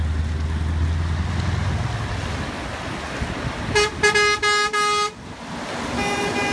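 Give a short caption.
Scania trucks moving off in convoy: a heavy diesel engine drone swells and passes while air horns sound on and off.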